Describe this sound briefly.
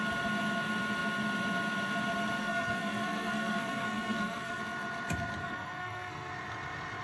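Colchester lathe running under power with a steady whine of several tones while a carbide insert turns a 4140 steel test bar.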